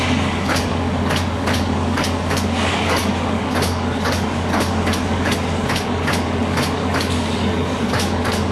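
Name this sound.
nailing machine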